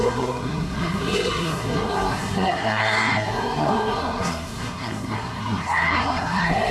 Kuželov, wind mill, hornacke slavnosti
traditional folklor feast at Kuzelov, happening every july. local people from several villages around singing and dancing.
24 July 2011, ~20:00